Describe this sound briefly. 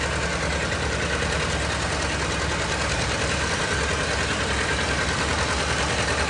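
John Deere two-cylinder tractor engine running under load as it pulls a weight-transfer sled.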